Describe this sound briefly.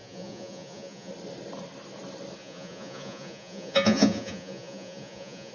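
Kitchenware clinking and knocking as tea is dished out.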